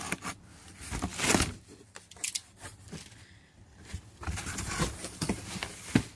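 Box cutter slitting packing tape along a cardboard box seam, then the box flaps being pulled open: a run of sharp scrapes, rips and cardboard rustles, loudest about one and a half seconds in and again near the end.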